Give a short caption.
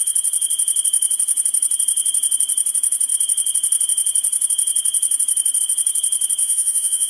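Summer-night insect chorus of crickets trilling steadily: one very high-pitched continuous trill over a lower, slightly wavering one.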